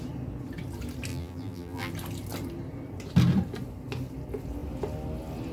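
Water poured from a plastic jug onto steamed vermicelli in a ceramic dish, the jug set down on the stone counter with a thump about three seconds in, then a wooden spoon scraping and tapping as it mixes the wetted vermicelli. A steady low hum runs underneath.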